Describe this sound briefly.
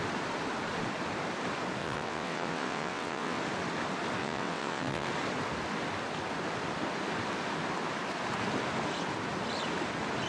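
A rocky mountain stream running, a steady rush of water over riffles.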